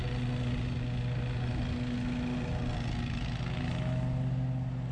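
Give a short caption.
Zero-turn lawn mower engine running steadily while mowing, a deep, even hum that holds throughout.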